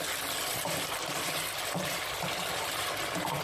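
Chicken gizzards and necks sizzling in hot oil and masala in a frying pan. A wooden spatula stirs them, scraping and knocking against the pan at irregular intervals of about a second.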